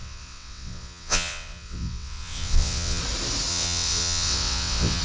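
A balcony door clicks sharply about a second in, with a few light knocks after it. From about two and a half seconds in, a steady high hiss of outdoor air comes in over a low rumble.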